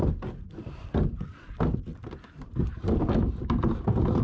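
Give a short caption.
Irregular knocks and thumps against the hull of a small fishing boat, a dozen or so, unevenly spaced.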